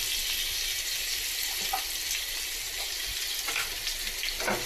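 Steady hiss from a hot, nearly empty kadai on a gas burner, with scattered crackles and two sharper ticks near the end.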